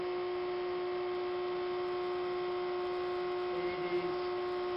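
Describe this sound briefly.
Battery-powered electric motor spinning a magnet rotor inside a ring of copper strap, running steadily with a constant pitched hum, under the eddy-current drag that heats the copper.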